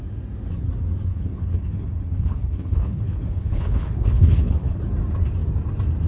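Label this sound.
camper van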